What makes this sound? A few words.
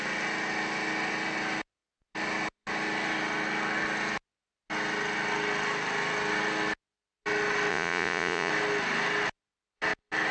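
motor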